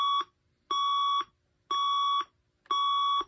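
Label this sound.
alarm clock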